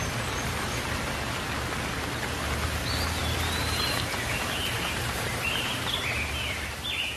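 Steady rain falling, with a bird singing short phrases of high, sliding notes from about halfway through.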